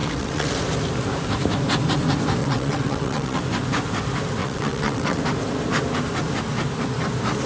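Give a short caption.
A mass of honeybees buzzing in a steady low hum over an opened nucleus hive, swelling slightly part way through, with scattered faint clicks.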